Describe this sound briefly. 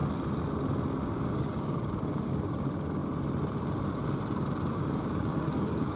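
Engine of a large wooden fishing boat running steadily as the boat motors slowly in: a continuous, even drone with a faint steady hum.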